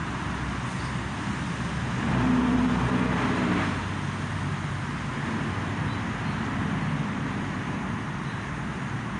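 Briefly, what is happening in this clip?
Road traffic.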